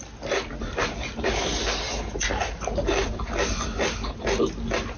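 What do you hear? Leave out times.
Close-up eating sounds: chewing and lip smacks with many small scattered clicks, soft and irregular.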